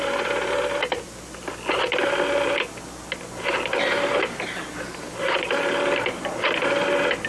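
Telephone rotary dial being turned and whirring back with rapid clicks, five times in a row. Near the end a steady ringing tone comes on the line.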